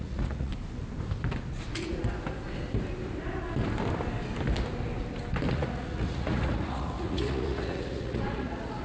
essen, gelände zeche zollverein, salzlager, kabakov installation
ausstellungshalle im ehemaligen salzlager auf dem gelände des weltkulturerbes zeche zollverein, besuchergruppe und schritte in die installation "der palast der projekte" von ilya & emilia kabakov
soundmap nrw
social ambiences/ listen to the people - in & outdoor nearfield recordings